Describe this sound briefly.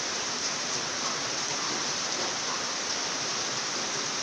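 Rain falling steadily: an even, unbroken hiss of drops with no let-up.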